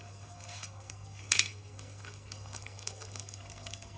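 Thin plastic fish bag crinkling in the hands as a betta is tipped out of it into a small glass tank, with one short, louder rush of noise about one and a half seconds in. A steady low hum runs underneath.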